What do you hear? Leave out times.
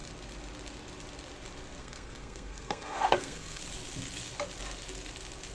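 Fried rice sizzling in a pan as it is stirred and turned with a metal spoon, a steady frying hiss with a few sharper scrapes and clinks of the spoon against the pan.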